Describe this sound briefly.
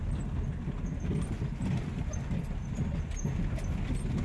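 Jeep Wrangler driving slowly over a rough dirt track, heard from inside: a steady low rumble of engine and tyres, with scattered small clicks and knocks as the vehicle jolts over the ruts.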